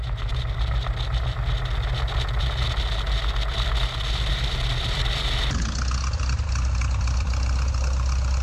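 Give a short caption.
Piper PA-28's piston engine and propeller running at idle, heard close to the cowling.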